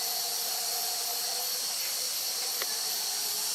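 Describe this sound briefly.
Steady high-pitched outdoor hiss with a few light clicks.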